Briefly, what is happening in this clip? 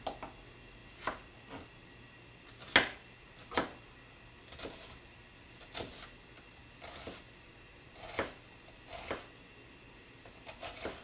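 Kitchen knife slicing an onion on a plastic cutting board.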